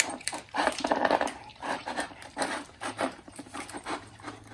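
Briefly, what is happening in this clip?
A beagle crunching dry kibble from a ceramic bowl.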